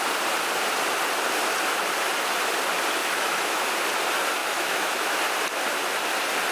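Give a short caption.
A 76 m mountain waterfall cascading over rock in thin streams, a steady, even rush of falling and splashing water.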